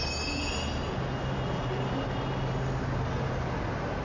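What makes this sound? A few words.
metro train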